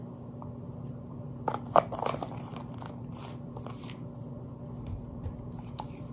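A cosmetic jar being handled and its lid worked open: faint small clicks and crinkles, busiest about two seconds in.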